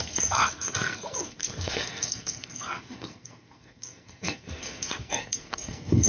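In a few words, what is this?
dog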